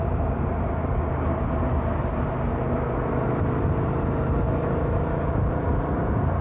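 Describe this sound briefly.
2017 Yamaha MT-07's 689 cc parallel-twin engine on its stock exhaust, running under way with its pitch drifting up and down with speed, over steady wind rush. It is muffled.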